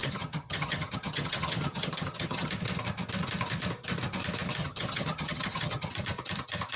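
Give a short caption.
Brother Charger 11 manual portable typewriter being typed on quickly: a rapid, dense stream of key strikes and typebar clacks against the platen.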